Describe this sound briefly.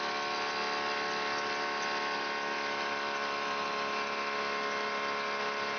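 Old diesel truck's engine pulling on the road, heard from inside the cab.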